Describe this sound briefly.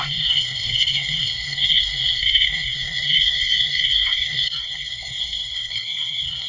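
Night chorus of crickets and other insects: several steady high trills at once, one of them pulsing in a regular chirp.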